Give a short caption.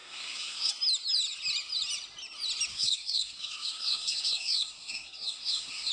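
A flock of galahs (rose-breasted cockatoos) calling noisily: many high, rapid calls overlap almost without a break.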